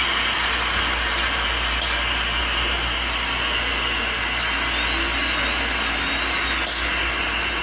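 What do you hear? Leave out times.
Dental equipment at the chair running with a steady hiss and a faint wavering whine.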